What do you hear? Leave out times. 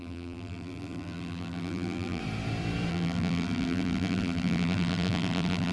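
Suzuki Grand Vitara heater blower motor and fan spinning up.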